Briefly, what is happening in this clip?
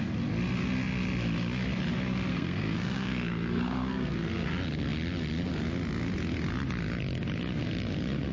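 Racing quad (ATV) engines running and revving, several engines overlapping with pitches rising and falling.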